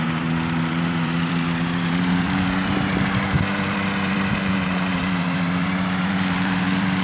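Small aircraft engine running steadily at an even pitch, with two quick knocks a little before halfway.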